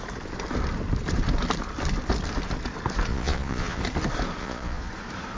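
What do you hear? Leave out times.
Mountain bike rolling along a dirt trail: a continuous rumble of tyres on ground, with frequent clicks and rattles from the bike over small bumps.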